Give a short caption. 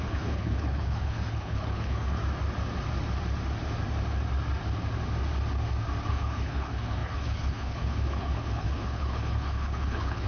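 A 38 m harbour tug's diesel engines running under way at speed, a steady low rumble over the rush of its bow wave.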